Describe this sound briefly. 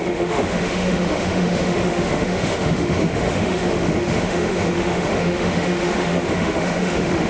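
Diesel-hauled MRS freight train passing.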